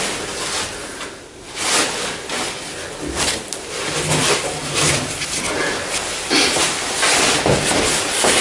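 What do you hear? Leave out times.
A V-belt being worked onto a tensioned multi-groove pulley by turning the pulley by hand: irregular rubbing and scraping of the rubber belt and glove against the pulley, with a few sharper knocks.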